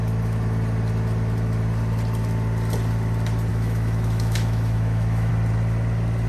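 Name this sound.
excavator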